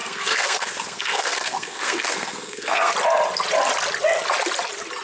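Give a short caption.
Someone wading through flood water, the legs sloshing and splashing at each step.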